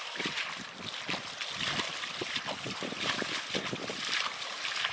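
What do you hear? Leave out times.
Shallow river water splashing and sloshing around the legs and hands of people working a line of bottle floats in it, with wind buffeting the microphone.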